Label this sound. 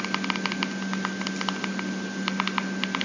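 remote control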